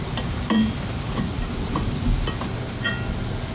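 A few faint clicks and light clinks from a homemade bottle-rocket launcher being handled. One short ringing clink comes about half a second in, followed by scattered small ticks.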